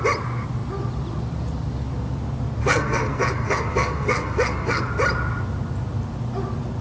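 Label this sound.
dog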